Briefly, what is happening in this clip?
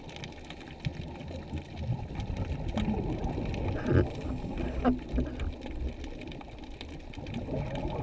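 Muffled underwater noise picked up by a camera held underwater.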